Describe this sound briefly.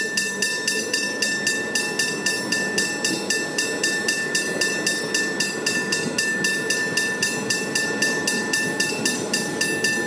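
Level crossing warning bell ringing in rapid, even strokes.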